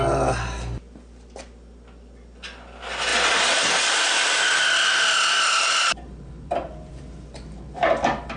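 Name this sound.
hand tools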